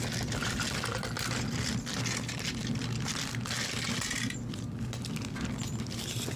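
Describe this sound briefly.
Toy train packaging being handled and opened.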